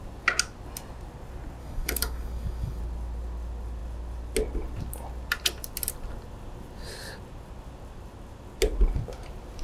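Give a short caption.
Quarter-inch torque wrench and socket clicking while connecting-rod cap bolts are tightened on the crankshaft, in scattered short, sharp metallic clicks.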